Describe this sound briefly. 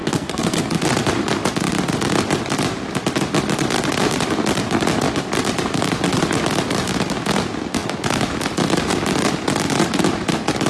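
Daytime aerial fireworks display.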